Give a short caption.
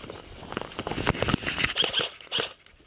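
Handling and movement noise from a body-worn camera.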